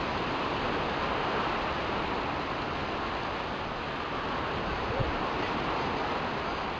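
Steady rush of sea surf and wind, with a few faint, distant voices.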